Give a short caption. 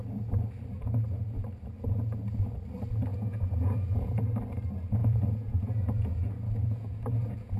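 Low, muffled rumble with scattered knocks and clicks from a bicycle being walked and carried, picked up through a camera mounted on its handlebar.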